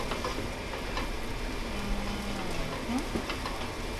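Shrimp fried rice frying in a pan on the stove, with a spatula stirring and scraping it in short clicks and scrapes over a steady sizzle.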